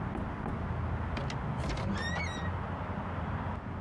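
Three sharp knocks on a wooden front door, then the latch clicks and the door swings open with a short, falling creak of its hinges.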